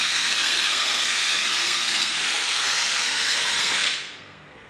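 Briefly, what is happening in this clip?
High-pressure washer jet spraying onto a car's air-conditioning condenser.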